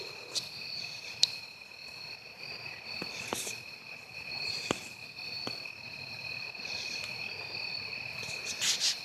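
Night chorus of crickets trilling steadily at two high pitches, with a few scattered sharp clicks, the loudest about a second in, and a short scratchy burst near the end.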